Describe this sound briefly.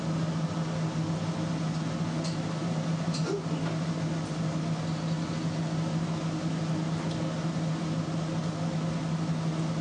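Steady machine hum of kitchen ventilation, a low drone holding one pitch throughout.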